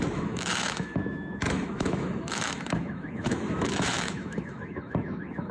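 Aerial fireworks going off: a string of sharp bangs, about two a second, mixed with crackling bursts as the shells break into showers of sparks.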